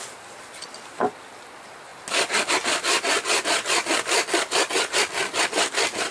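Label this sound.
knife chopping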